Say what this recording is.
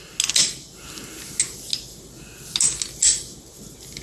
Sound effects > Objects / House appliances
FOODCook-Samsung Galaxy Smartphone, CU Garlic Press, Press Garlic Nicholas Judy TDC
A garlic press pressing garlic.